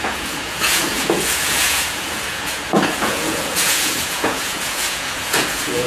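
Irregular knocks, taps and rubbing from hands and utensils at work preparing food, with one sharp knock about three seconds in.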